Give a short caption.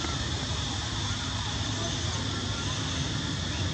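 Steady outdoor background noise: a constant low rumble with a hiss, and faint voices mixed in. No monkey calls stand out.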